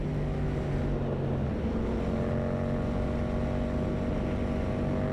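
Yamaha MT-07 motorcycle's 689cc parallel-twin engine running at highway speed under heavy wind rush. Its note shifts about one and a half seconds in, then climbs slowly.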